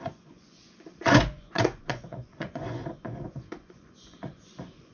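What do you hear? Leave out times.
A compact electric sewing machine is handled and adjusted, giving scattered clicks and knocks.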